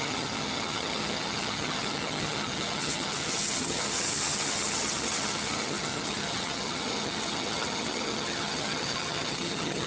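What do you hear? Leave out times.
A heavy engine running steadily, a constant hum under an even rushing noise.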